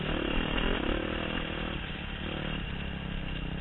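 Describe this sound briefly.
Dirt bike engine running while being ridden along a rough trail, revving up and down with the throttle, with a few sharp knocks from the bumps.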